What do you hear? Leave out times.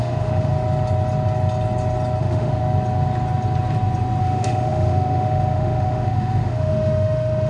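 Fume hood exhaust fan running steadily.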